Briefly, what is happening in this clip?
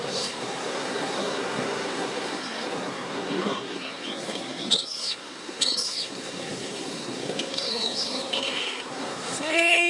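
Surf breaking steadily on the beach while a flock of gulls calls over it, with many short, bending cries scattered through.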